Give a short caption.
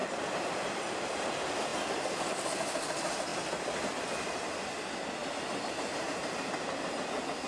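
Freight train of enclosed autorack cars rolling past, a steady loud noise of steel wheels on rail that swells and eases slightly as the cars go by.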